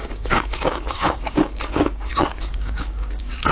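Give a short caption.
Ice coated in matcha powder being bitten and chewed close to the microphone: a dense, continuous run of crunches as the ice cracks and is ground between the teeth.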